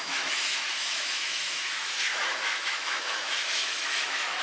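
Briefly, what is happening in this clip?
High-velocity pet dryer blowing air through its hose onto a wet dog's coat: a steady hiss with a thin high whine.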